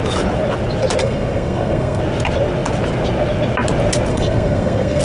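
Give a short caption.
Kitchen knife slicing onion and tomato on a plastic cutting board: a run of sharp, irregular taps as the blade strikes the board.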